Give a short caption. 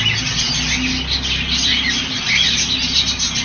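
Many lovebirds chirping and chattering in a dense, continuous stream of short high calls, over a steady low rumble.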